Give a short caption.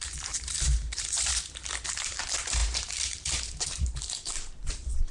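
Foil wrapper of a Topps Finest football card pack being torn open and crumpled, crinkling and crackling.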